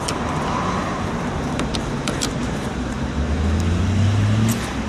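Light clicks and taps of plastic and wiring connectors being handled and pushed into a motorcycle fairing, a few single ticks with a quick double click about halfway through. Under them a steady low outdoor rumble, with an engine hum swelling for about a second near the end.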